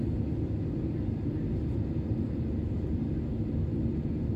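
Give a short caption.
Steady cabin noise of a jet airliner climbing after takeoff, heard from a window seat over the wing: the turbofan engines at climb power and rushing air make a deep, even rumble, with a faint steady hum on top.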